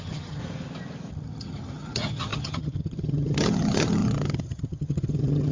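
Honda 200 cc single-cylinder motorcycle engine running through a stainless power-pipe muffler, revved up twice, each rev rising and falling back, with a few sharp clicks.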